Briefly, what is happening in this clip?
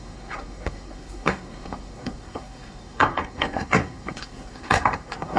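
Lock&Lock plastic lunch box being closed: a run of sharp plastic clicks and taps as the lid is fitted and its locking flaps are snapped down.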